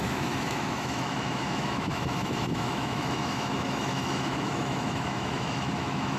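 Steady diesel engine drone from river work machinery, even and unbroken, with a few short low rumbles about one and a half and two and a half seconds in.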